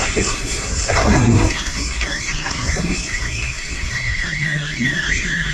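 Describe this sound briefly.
Spinning reel being wound in, its gears giving a high whine that wavers up and down in pitch with each turn of the handle.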